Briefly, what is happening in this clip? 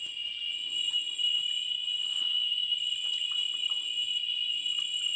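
An insect's steady, shrill high-pitched call.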